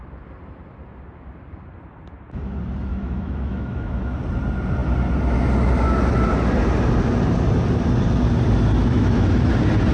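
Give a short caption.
Freight train of container and swap-body wagons passing through the station: a steady, loud rumble and clatter of the wagons on the rails.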